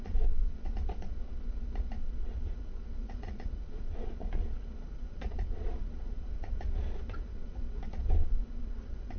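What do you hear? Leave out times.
Scattered computer mouse clicks and keyboard taps over a low steady hum.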